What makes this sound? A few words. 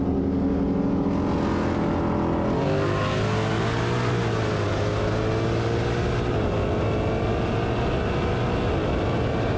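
car engine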